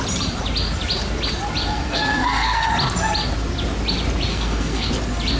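A bird repeating a short high chirp about three times a second, with a fainter drawn-out call about two and a half seconds in.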